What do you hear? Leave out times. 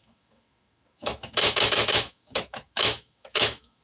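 Electric typewriter being typed on: runs of quick, sharp keystrikes in bursts, broken by short pauses.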